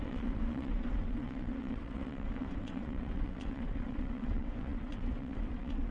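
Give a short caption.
Mountain bike rolling along a road: a steady tyre hum and wind rumble on the microphone, with a few sharp rattling clicks.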